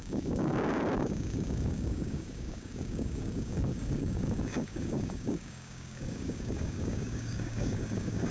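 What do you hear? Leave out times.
Mitsubishi Pajero 4x4's engine working steadily under load as it climbs a rocky off-road track and passes close by, with knocks from the tyres on stones.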